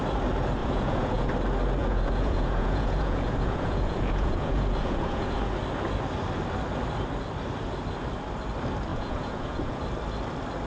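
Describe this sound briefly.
Steady road and traffic noise heard from inside a moving car's cabin.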